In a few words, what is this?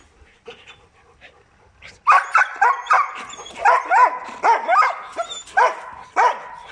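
dog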